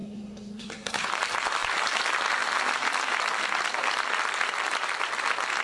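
The last sung note and guitar chord fade away, and about a second in an audience breaks into steady applause.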